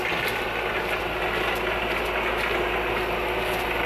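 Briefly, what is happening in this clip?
Truck engines running steadily under load: a small truck straining to tow a stuck, heavily loaded truck on a cable.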